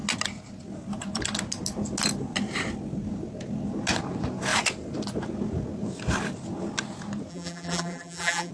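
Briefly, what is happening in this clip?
Plastic LEGO bricks clicking and tapping as they are picked up and pressed onto a baseplate: irregular sharp clicks, several louder snaps among them.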